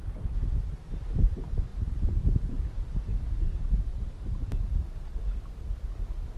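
Wind buffeting the microphone: an uneven, gusting low rumble, with two faint clicks, one near the start and one about halfway through.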